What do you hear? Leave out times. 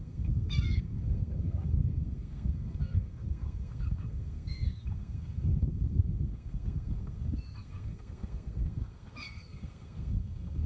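Gulls calling in short, scattered cries.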